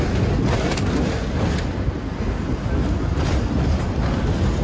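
Hong Kong double-decker tram running along its street tracks: a steady rumble with a few sharp clacks from the wheels over the rails, mostly in the first couple of seconds.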